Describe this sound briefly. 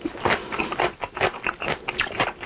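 Close-miked eating sounds: rapid crunchy chewing of a pickle.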